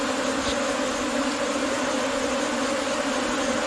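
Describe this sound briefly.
A honeybee swarm buzzing as it moves into a hollow in a rock face, a steady, dense low hum with no change in pitch.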